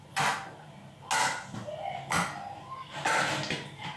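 A hand slapping and pressing a soft, wet white slime, four sharp squelching slaps about a second apart.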